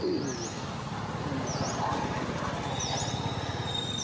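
Outdoor ambience: a short, high chirp that dips and rises, repeated about once a second. A steady high whine joins about three seconds in, and a brief louder sound comes just after the start.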